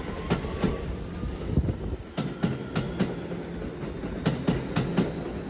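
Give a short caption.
R211 subway train coming along the platform.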